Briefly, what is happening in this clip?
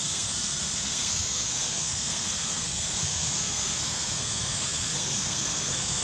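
Steady outdoor background noise: a constant high hiss over a low rumble, with no distinct sounds standing out.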